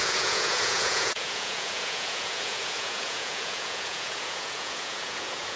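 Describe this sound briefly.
Small waterfall pouring into a river pool, a steady rush of water.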